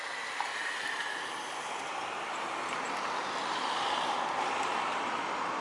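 Road traffic: a steady hiss of passing cars that swells a little about three and a half seconds in.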